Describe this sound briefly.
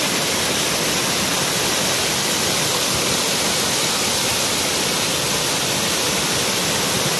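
Waterfall cascading down stepped rock ledges: a steady, even rush of falling water.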